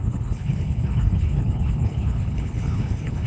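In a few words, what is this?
knife chopping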